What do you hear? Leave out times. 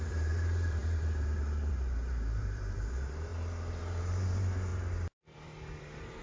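Off-road vehicle engines revving up and easing off under load in several short takes, each cut off abruptly. The first is a 2020 Land Rover Defender climbing a rutted sandy track with its tyres digging into the sand.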